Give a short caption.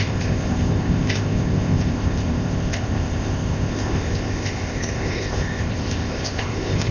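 Street traffic: a motor vehicle engine running close by with a low hum that swells and fades.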